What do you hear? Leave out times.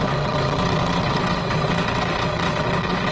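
Benchtop scroll saw running, with a steady motor hum throughout.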